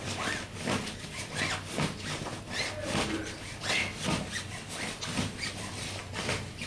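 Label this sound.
fabric rustling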